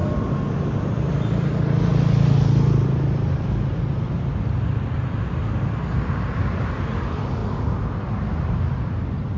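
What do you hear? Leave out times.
Road traffic: motor vehicles driving past on a roadside.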